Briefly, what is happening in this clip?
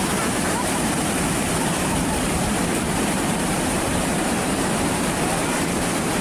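Ocean waves breaking and washing up the shore, heard as a steady wash of noise.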